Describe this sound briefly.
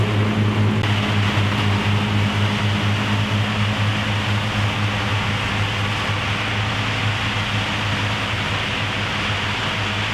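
Claas Cougar 1400 self-propelled mower working through grass: a steady, loud engine hum under the noisy whir of the machine.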